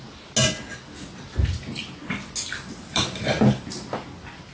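Fork and knife clinking and scraping against a plate while cutting a piece of ensaymada: one sharp clink about half a second in is the loudest, then a string of lighter clinks.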